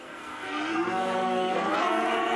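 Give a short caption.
Young Simmental calf mooing again and again: a long run of loud, high calls, each rising and falling in pitch, with short breaks between them.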